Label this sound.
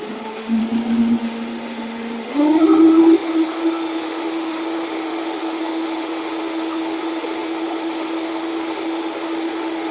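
blender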